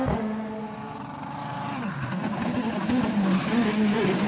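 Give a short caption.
Rally cars driven hard past the roadside, one after another: turbocharged engines revving up and dropping back through gear changes, with tyre noise.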